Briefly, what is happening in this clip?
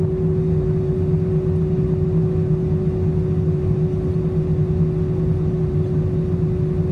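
Steady jet engine and airflow noise inside the cabin of an Airbus A320 during its descent.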